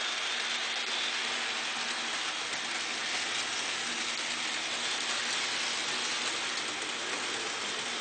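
Model train running on the layout's track: a steady whirring rattle of its electric motor and its wheels clicking over the rails.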